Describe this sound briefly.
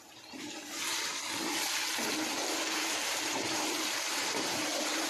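Potato, capsicum and mince curry sizzling in a wok as it is stirred with a wooden spatula.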